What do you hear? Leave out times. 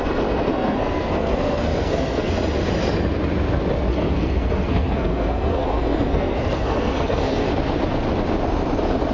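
Freight cars of a long mixed freight train rolling past at steady speed, a continuous rumble of wheels with clickety-clack over the rail joints.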